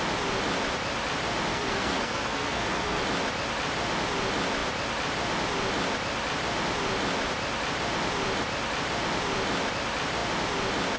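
Steady, loud hiss of broadband noise, like rushing water or wind, with slight shifts about once a second; the level drops suddenly near the end.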